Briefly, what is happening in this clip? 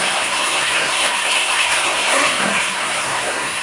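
Pork meatballs sizzling in hot oil in a frying pan as tomato passata is poured over them, a steady hiss, with a few light clinks as the pan is stirred.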